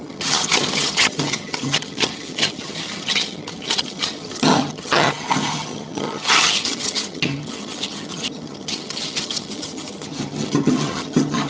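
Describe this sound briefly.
A run of food-preparation sounds: utensils scraping and knocking on a pan, bowls and a wooden board, with many short sharp knocks between stretches of scraping.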